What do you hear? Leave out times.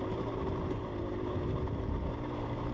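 Dirt bike engine running steadily on the overrun, engine braking down a long, steep hill with its Rekluse auto-clutch locked up. The pitch stays nearly even, with only small wavers.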